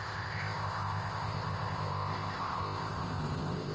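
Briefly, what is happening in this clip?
Road vehicle passing on a highway.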